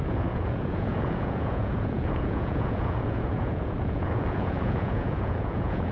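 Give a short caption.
Steady, loud wind rumble on the microphone of a camera moving at road speed, heaviest in the low end, with no distinct events.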